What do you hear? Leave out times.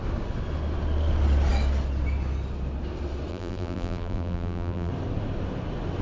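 Steady road and wind noise from a moving motor scooter.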